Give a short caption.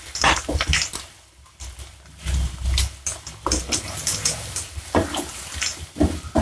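Boiled garadu (yam) chunks dropped into hot oil in a kadai and deep-frying.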